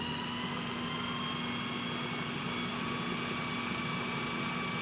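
Food processor motor running continuously, pureeing peas, watercress, butter and crème fraîche; its whine rises slightly in pitch over the first couple of seconds as it reaches full speed, then holds steady.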